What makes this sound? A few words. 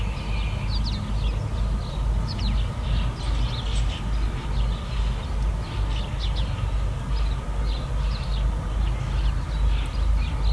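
birds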